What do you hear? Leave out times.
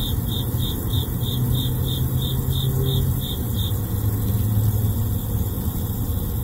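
Low steady hum under a faint hiss from an electrolysis rust-removal setup at work.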